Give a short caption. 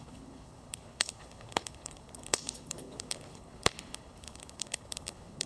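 Small wood fire of thin sticks crackling, with irregular sharp pops and snaps.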